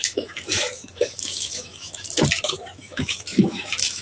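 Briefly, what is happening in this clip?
Two people eating rice by hand from plates: faint chewing and mouth noises, with many small irregular clicks and taps as fingers scrape the plates.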